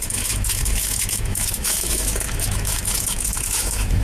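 Small plastic jewellery packaging crinkling and crackling in the fingers as a pair of earrings is unwrapped, in quick irregular crackles that thin out near the end.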